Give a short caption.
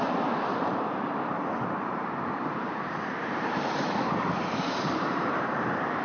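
Steady city road traffic noise.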